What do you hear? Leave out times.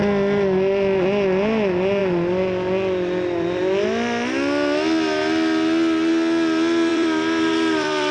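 Modified garden tractor engine running hard at high revs while pulling a weight-transfer sled.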